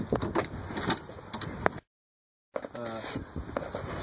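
Scattered short metal clicks and knocks of a wrench working a stubborn fuel-filter fitting that is hard to turn. The sound cuts out completely for under a second about halfway.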